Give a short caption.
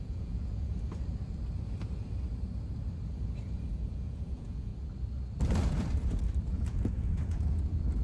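Airbus A380 landing, heard from inside the cabin: a steady low rumble on final approach.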